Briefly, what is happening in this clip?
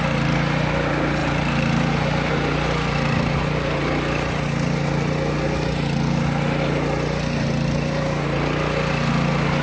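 Mini tiller engine running loud and steady while ploughing a paddy field.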